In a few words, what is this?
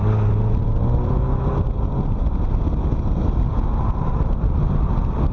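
car engine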